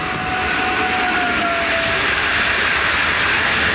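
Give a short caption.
Two coupled Stadler FLIRT electric multiple units (BRB class 1430) pulling out of the station and passing close by.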